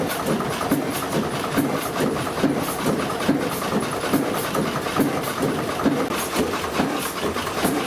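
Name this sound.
stationary engine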